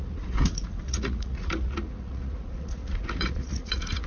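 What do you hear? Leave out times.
Great tits and blue tits landing at a plate of pine nuts close to the microphone: irregular wing flutters, pecks and clicks.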